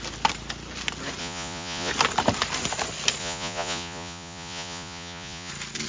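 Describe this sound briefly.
Large fish thrashing in a cast net on leaves and grass.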